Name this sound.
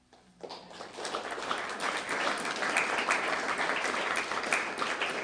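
applause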